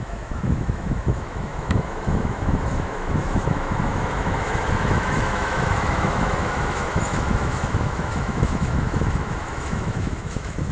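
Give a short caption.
Pencil sketching on paper, with short scratchy strokes, under a loud, uneven low rumble of air or handling noise on the phone's microphone.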